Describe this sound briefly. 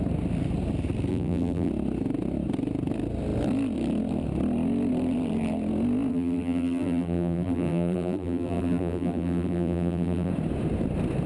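Motocross bike engine heard from the rider's helmet camera, revving up and down continuously as the rider accelerates, shifts and rolls off around a dirt track.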